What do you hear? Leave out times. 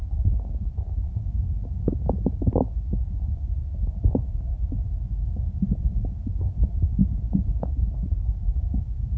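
Close-miked hungry human stomach: a steady low rumble with many small gurgles and pops scattered through it.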